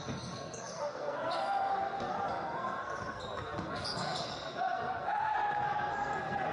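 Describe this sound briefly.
Basketball game sounds in a large, echoing gym: a ball bouncing on the hardwood, many short high-pitched squeaks of sneakers, and shouts from players and the sideline.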